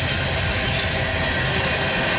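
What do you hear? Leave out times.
BNSF freight train passing: diesel locomotives running and the cars rolling on the rails, a steady loud rumble.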